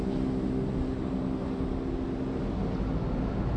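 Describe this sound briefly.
Steady city street traffic noise.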